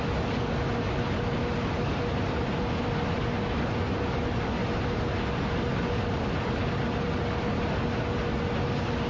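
John Deere S670 combine moving through a corn field, its engine and machinery making a loud, steady drone with a constant hum running through it.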